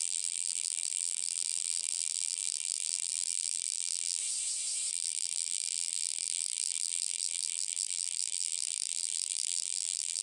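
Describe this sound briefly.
Steady chorus of insects shrilling: a high continuous hiss with a fast, even pulsing rhythm beneath it.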